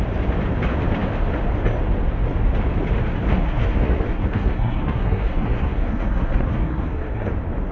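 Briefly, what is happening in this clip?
Pan Am Railways freight train rolling past: a steady rumble with the wheels clicking over the rail joints.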